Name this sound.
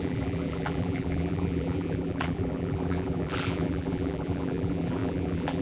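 compression tester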